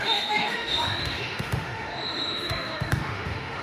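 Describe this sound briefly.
Gym court sounds: athletic shoes squeaking on the hardwood floor again and again, a few sharp smacks of a volleyball, over the chatter of players and spectators in the echoing hall.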